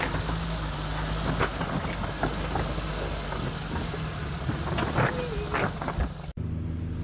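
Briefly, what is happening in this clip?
Suzuki Samurai engines running at low revs while crawling over boulders, with frequent sharp knocks and clicks.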